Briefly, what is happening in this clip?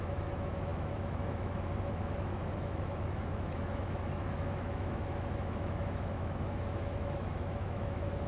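Steady low machinery drone with a constant mid-pitched hum running through it, unchanging throughout.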